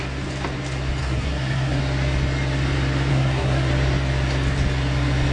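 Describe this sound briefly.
Hydraulic excavator's diesel engine running steadily while its demolition attachment rips into a wooden building.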